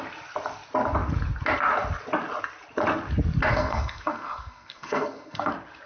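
Wooden spatula stirring and scraping thick beef liver curry in a nonstick wok. There are two longer stirring passes, then a few short knocks of the spatula against the pan near the end.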